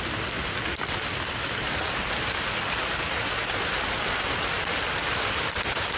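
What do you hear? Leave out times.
Small wood campfire crackling: a steady hiss with scattered sharp pops.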